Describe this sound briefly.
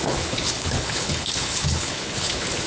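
Young puppies wrestling on newspaper: irregular soft thuds and paw scrabbling, with short crackles of paper rustling now and then.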